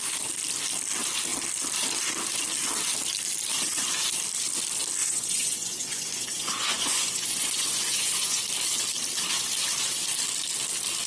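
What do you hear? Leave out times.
Jiffy Pop foil pan heating on a stove burner.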